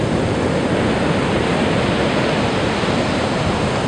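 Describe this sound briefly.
Heavy storm surf from a big post-hurricane swell, breaking and washing up the beach as a continuous rush of white water.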